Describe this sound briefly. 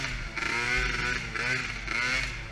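Small DRR 50 youth quad's engine, close to the camera mounted on the machine, revving up and down over and over as the throttle is worked around the dirt track.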